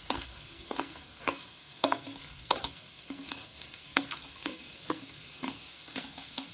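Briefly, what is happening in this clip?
Slotted metal spatula scraping and tapping against an aluminium pan as peanuts are stirred in oil; the pan rings at each stroke.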